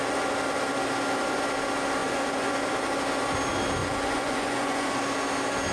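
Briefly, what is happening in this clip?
Steady hum of a Mazak CNC lathe's running machinery, with its spindle stopped, holding a steady tone.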